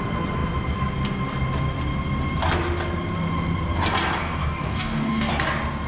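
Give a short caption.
Gemco V-blender vacuum dryer running on test.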